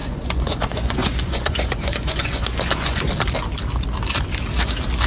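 Golden snub-nosed monkey eating a peeled mandarin orange: a run of irregular wet clicks and smacks from its chewing, over a steady low rumble.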